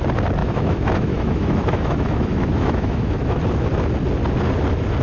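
Wind buffeting the microphone of a hood-mounted camera on a car moving at road speed: a steady, low rush.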